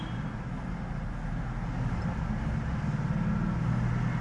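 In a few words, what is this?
background rumble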